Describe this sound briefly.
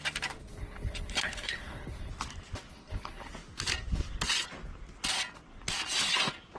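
Square-nosed metal shovel scraping and digging into loose dirt.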